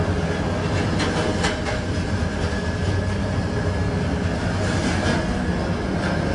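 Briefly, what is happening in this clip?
Passenger sleeping car of a moving train heard from inside: a steady rumble from the wheels on the rails, with scattered short clicks and knocks from the track.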